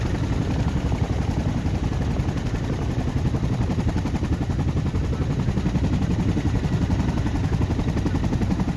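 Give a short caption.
CH-47 Chinook's tandem rotors turning on the ground with its twin turboshaft engines running: a loud, steady, rapid chop of rotor blades over the turbine noise.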